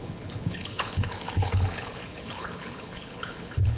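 Water poured from a glass container into a water flosser's reservoir, trickling and dripping. There are a few soft knocks, and a louder thump near the end as the vessels are handled.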